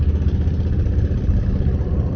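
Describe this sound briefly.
A small passenger ferry's engine running steadily with a low, even drone, heard from on board.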